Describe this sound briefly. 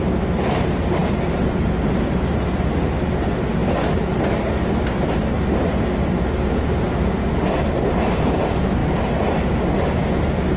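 Taiwan Railway EMU700 electric multiple unit running at speed, heard inside the passenger car: a steady rumble from wheels and track, with short clicks and knocks scattered at irregular intervals.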